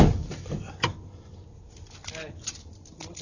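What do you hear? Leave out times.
A set of keys jangling among irregular clicks, knocks and handling noises as a pickup truck's door is opened and someone climbs into the cab.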